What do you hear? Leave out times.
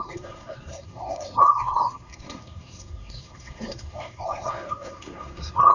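Zebra dove (perkutut) singing: repeated phrases of low coos and fast trilled runs at one pitch.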